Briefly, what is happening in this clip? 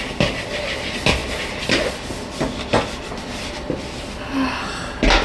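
Dishes and cutlery clinking and knocking at a kitchen sink, with stretches of running tap water.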